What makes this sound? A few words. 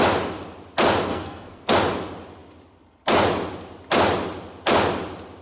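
pistol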